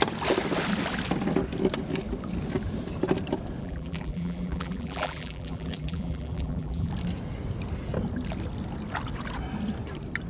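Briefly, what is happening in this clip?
Sounds aboard a river fishing boat: a steady low hum under a haze of water and wind noise, with scattered knocks.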